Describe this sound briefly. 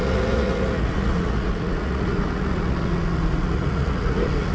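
KTM Duke 200's single-cylinder engine and exhaust while riding. The engine note climbs and drops several times as the throttle is opened and closed.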